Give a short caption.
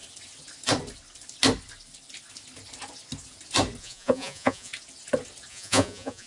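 Large kitchen knife chopping on a thick wooden stump chopping block.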